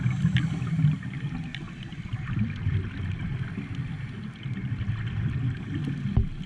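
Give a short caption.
Muffled underwater sound through a dive camera's housing: a low, swelling rumble of moving water and scuba bubbles gurgling, with scattered small clicks.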